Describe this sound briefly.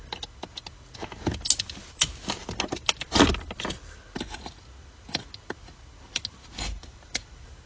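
Utility knife blade cutting through the moulded plastic of a vehicle's heater box: irregular clicks, scrapes and sharp cracks as the blade is worked along the edges to cut out the cover over the cabin air filter slot.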